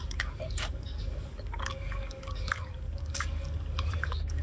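Wet squelching, splashing and dripping as a large raw octopus is squeezed and kneaded by hand in a metal basin of water, in short irregular bursts.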